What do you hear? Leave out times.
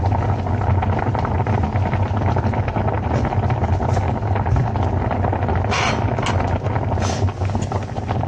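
Water boiling in a steel pot of pasta on the stove, a steady bubbling crackle over a low hum.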